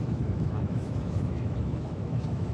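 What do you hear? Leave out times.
Outdoor crowd ambience: a steady low rumble with indistinct voices in the background.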